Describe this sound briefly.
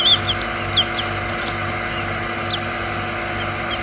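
Quail chick peeping.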